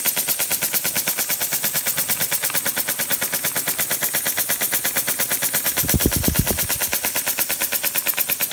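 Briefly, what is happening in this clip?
Small model oscillating-cylinder steam engine running fast on steam from its boiler, its exhaust a rapid, steady, throaty chuffing.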